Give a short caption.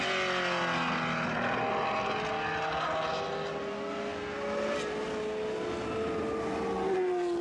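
Historic Formula 1 racing cars driving past one after another, their engines revving high. The pitch falls and climbs again and again as the drivers brake, change gear and accelerate.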